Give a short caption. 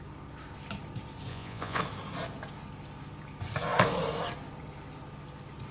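A stainless mesh skimmer and wooden spatula scrape and clink against a non-stick wok while fishing black peppercorns out of hot spiced oil, over a faint sizzle of the frying oil. The scrapes come in short, irregular strokes.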